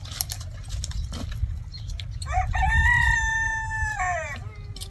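A rooster crowing once: a single call of about two seconds that starts about halfway through, rises, holds and falls away at the end, over a steady low rumble.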